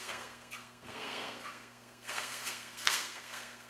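Artificial silk plant foliage and branches rustling and brushing in a few short bursts as they are fluffed and bent by hand, over a faint steady hum.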